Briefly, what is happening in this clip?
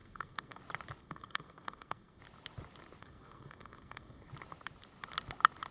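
Raindrops and paddle drips tapping on the camera, an irregular patter of quick sharp ticks with a few louder ones.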